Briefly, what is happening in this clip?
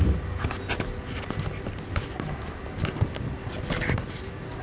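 Scattered light clicks, taps and small scrapes from handling a plastic moon lamp ball on a stone floor and its wooden stand.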